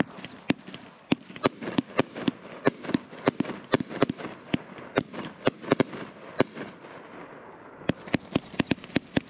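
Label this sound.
firework cake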